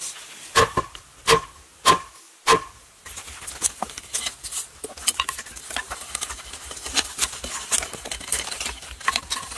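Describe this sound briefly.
A wooden stick knocking a wooden fence stake into the ground.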